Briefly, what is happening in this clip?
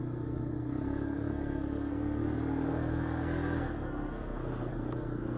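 ATV engine running on a trail ride.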